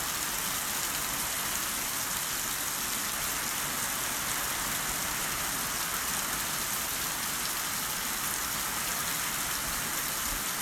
Soundscapes > Nature
Atmospheric river 2 10/24/2021
Heavy first rains. California
nature, atmospheric-river-rain-California, field-recordings, heavy-rain, rural, rain